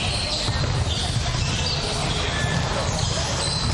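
Loud, steady hall noise: a deep rumble with indistinct voices and short high whines scattered through it.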